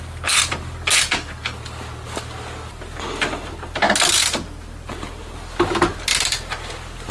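Irregular metallic clicks and clinks of a wrench being fitted to and turned on the clamp nut of a Brooks B66S leather saddle, with one longer, louder noise about four seconds in.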